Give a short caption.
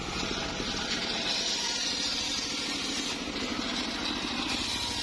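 Homemade engine-driven table circular saw ripping mahogany planks.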